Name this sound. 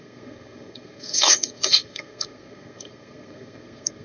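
computer mouse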